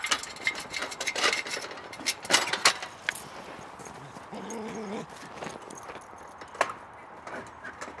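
Shetland sheepdogs playing in snow: scuffling and rustling with scattered clicks, and one short dog whine about four and a half seconds in.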